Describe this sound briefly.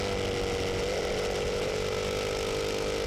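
Sport-bike engine running steadily at speed.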